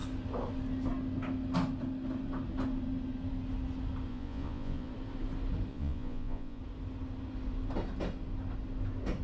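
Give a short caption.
Inside a JR Shikoku 8600 series electric train: a steady electrical hum over a low rumble.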